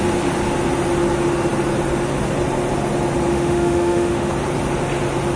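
Steady machinery hum in a ship's engine room, with one clear held tone over a lower drone and hiss.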